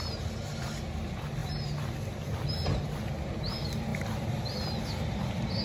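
A small bird chirps over and over, short high notes about once a second, above a steady low rumble of outdoor background noise. There is a single knock about two and a half seconds in.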